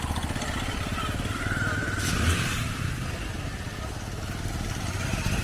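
Small motorcycle engines running as several motorcycles ride past close by, with a brief clatter about two and a half seconds in.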